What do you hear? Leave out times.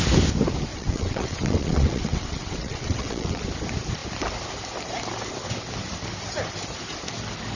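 Steady low rumble of wind on the microphone.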